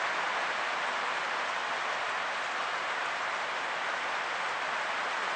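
Steady rain, an even hiss that holds at one level throughout.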